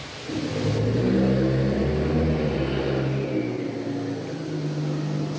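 Nissan GT-R's twin-turbo V6 running as the car drives slowly past, a loud, fairly steady engine note that cuts off suddenly near the end.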